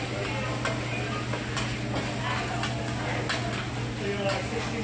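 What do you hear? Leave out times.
Metal spatula clicking and scraping against a steel hibachi griddle as egg fried rice is chopped and turned, with the rice sizzling.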